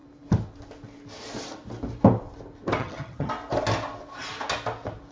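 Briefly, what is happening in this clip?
Cardboard trading-card boxes and cards being handled on a table. There is an irregular run of taps and knocks with sliding, scraping rustles, and a few louder knocks as boxes are set down and a lid is lifted.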